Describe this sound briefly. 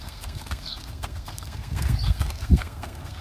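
Hoofbeats of a sorrel American Quarter Horse gelding loping on soft arena sand: muffled thuds in an uneven three-beat pattern.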